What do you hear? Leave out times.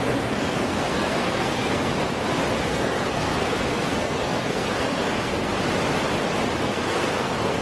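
Whitewater cascading over a ledge: loud, steady rushing water with no break.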